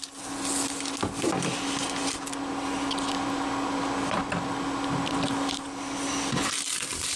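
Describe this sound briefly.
Plastic shrink wrap being torn and crumpled off an iPad mini retail box.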